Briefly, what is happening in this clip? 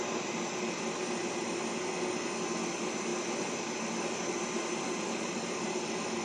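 Pet grooming dryer running steadily, blowing a constant rush of air from its hose nozzle onto a small dog's coat, with a steady hum underneath.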